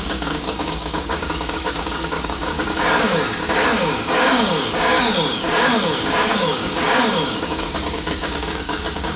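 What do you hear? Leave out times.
Scratch-built miniature inline-four turbocharged engine (32 mm bore, 30 mm stroke) running steadily on a test bench.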